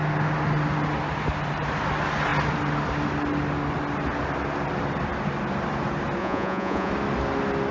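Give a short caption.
Propeller aircraft passing overhead.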